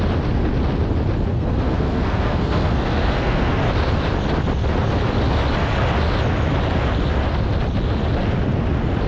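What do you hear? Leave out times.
Dual-sport motorcycle engine running steadily at cruising speed on a gravel road, with wind rushing over the microphone and tyres on loose gravel.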